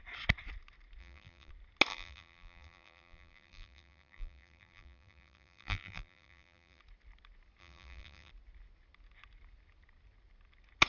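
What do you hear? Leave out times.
Shotgun firing.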